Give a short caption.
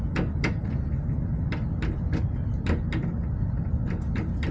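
Irregular sharp taps and clicks of chickens pecking at a hard surface, over a steady low rumble.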